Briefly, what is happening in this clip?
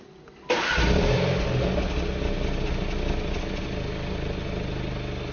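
VW Golf 1.4 TSI turbocharged four-cylinder petrol engine heard at the twin tailpipes of an exhaust with its resonators deleted.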